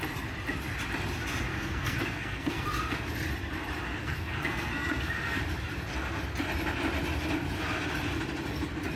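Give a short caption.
Freight train rolling past, its covered wagons giving way to flat wagons: a steady rumble of steel wheels on rail with repeated clacks and knocks as the wheels cross rail joints.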